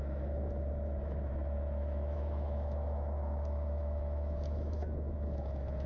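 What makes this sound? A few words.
excavator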